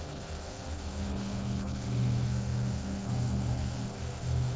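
A motor running with a steady low hum, a little stronger through the middle.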